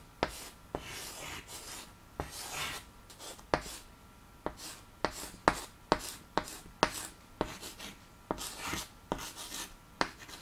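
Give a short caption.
Writing by hand: a pen scratching out short strokes, broken by many sharp taps and clicks.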